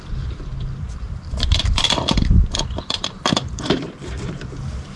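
A run of light metallic clicks and clinks from hand tools at work on the ATV, mostly in the middle stretch, irregular at about four or five a second.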